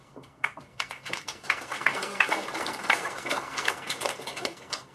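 Audience applauding by hand. A few scattered claps swell into steady applause about one and a half seconds in, then die away near the end.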